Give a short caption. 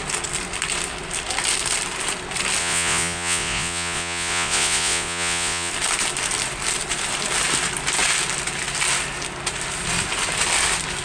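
Plastic packaging crinkling and rustling as a parcel is unwrapped by hand.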